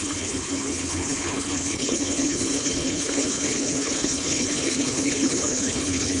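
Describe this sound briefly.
A pot of water boiling hard on a gas burner beneath a woven bamboo steamer, a steady low rumble with a hiss over it.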